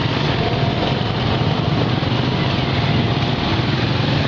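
Motorcycle engine running steadily while riding, with wind noise on the microphone and street traffic around.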